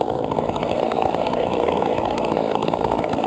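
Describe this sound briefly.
Gasoline chainsaw running in a felling cut through a large tree trunk. Its revs swing up and down.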